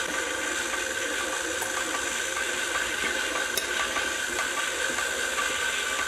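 KitchenAid stand mixer motor running steadily on low, mixing a heavy enriched bread dough. A few faint clicks stand out.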